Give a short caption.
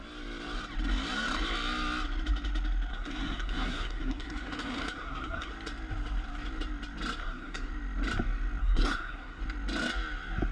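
Enduro dirt bike engine running along a rough trail.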